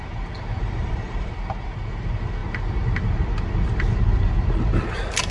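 Diesel truck engine idling steadily as a low rumble inside the cab, with a few faint ticks from typing on a tablet's touchscreen.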